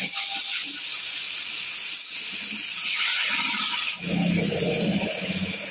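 Vegetables sizzling in a kadai while a metal spatula scrapes and clicks against the pan. Later, thick spice paste is scraped out of a bowl into it.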